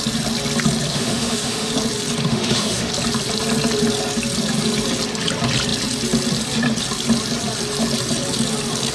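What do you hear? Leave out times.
Kitchen faucet running steadily into a stainless steel sink, the stream breaking over a snow crab cluster and hands as it is rinsed, with a few small clicks and knocks.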